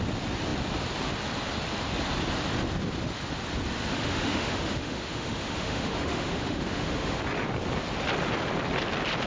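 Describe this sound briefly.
Stormy sea surf: waves breaking and washing up a sandy beach, with wind buffeting the microphone.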